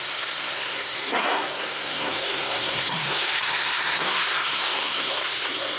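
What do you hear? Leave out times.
Flour-dredged chicken breasts sizzling steadily in hot olive oil in a cast iron skillet.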